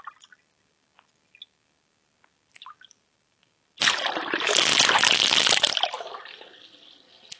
Sound effects > Natural elements and explosions
hydrophone test
Hello. Just recording i got from testing my diy hydrophone. Funny enough the fact that i crafted contact mic at first then i realized, that i can turn in into hydrophone using some household stuff. Recorded using Tascam dr-05x.
barrel, fluid, hydrophone, liquid, splash, stream, test, water